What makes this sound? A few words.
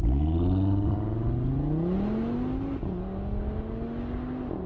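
car engine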